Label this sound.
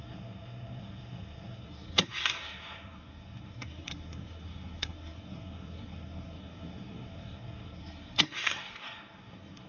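air rifle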